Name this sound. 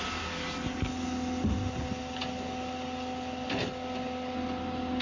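diesel engine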